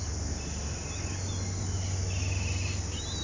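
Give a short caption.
Outdoor ambience: a steady high-pitched insect chorus throughout, with scattered short bird chirps and a low steady hum underneath.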